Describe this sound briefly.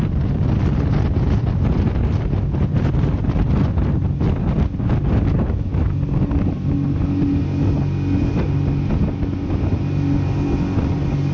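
Speedboat running at speed over open water, with wind buffeting the microphone in gusts.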